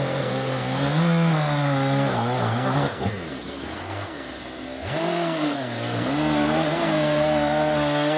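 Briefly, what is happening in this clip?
Gas chainsaw cutting into a western red cedar log for a bear carving. The engine revs up and down with each cut and drops back to a lower speed between cuts several times.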